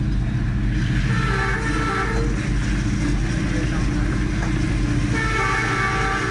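Diesel locomotive engine running steadily under the cab, with two horn blasts: a short one about a second in and a longer one starting near the end.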